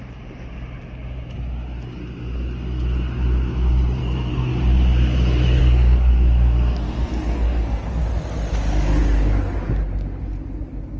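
A motor vehicle passing close by: its engine and tyre noise swell to a peak about halfway through, then fade away.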